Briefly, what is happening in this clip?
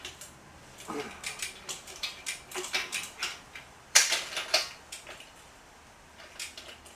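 Large bolts on a pillow-block bearing cap breaking loose under a long torque wrench.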